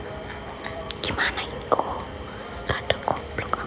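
Soft rustling and clicking of a wired earphone cable and its plastic packaging being handled, in several short hissy bursts from about a second in.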